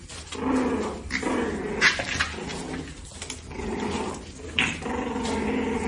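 French bulldog puppies grunting and growling softly at play, in several short runs and one longer stretch near the end, with a few sharp clicks.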